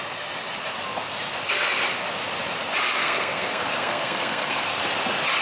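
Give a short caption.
South African Railways NG/G16 Beyer-Garratt steam locomotive NG129 chuffing as it works past.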